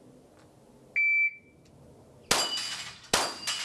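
A shot timer's single beep, then just over a second later two pistol shots from a Glock, less than a second apart, each followed by the ring of a struck steel plate.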